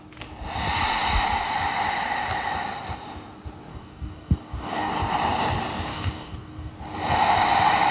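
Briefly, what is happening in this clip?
A woman breathing slowly and audibly into a close microphone.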